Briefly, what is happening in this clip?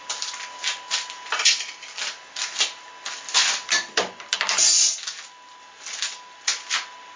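Metal tooling being handled: irregular sharp clicks, clinks and knocks.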